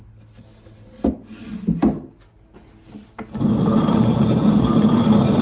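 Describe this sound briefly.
A few wooden knocks.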